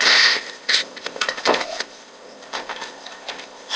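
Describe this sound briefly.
Knocks, rattles and short scrapes of a sheet-metal panel being handled and pressed into place on a wooden frame.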